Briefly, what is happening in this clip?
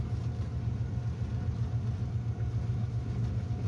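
Pakistan Railways diesel locomotive of the Green Line Express running at speed, heard from its front: a steady deep rumble.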